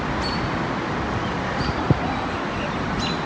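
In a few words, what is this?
bird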